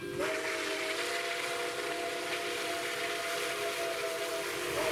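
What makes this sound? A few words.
steam whistle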